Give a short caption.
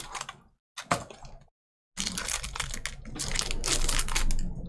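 Trading cards and foil pack wrappers being handled.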